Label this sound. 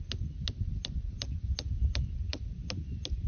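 knife tapping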